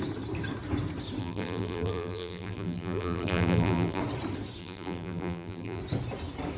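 Clatter and rattling of steel calf-pen gates and feed buckets being handled, with one loud metallic clang about halfway through.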